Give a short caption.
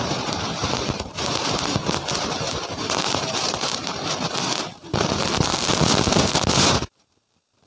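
Harsh, dense crackling noise from a lavalier microphone recording, cut by several sudden dropouts to complete silence.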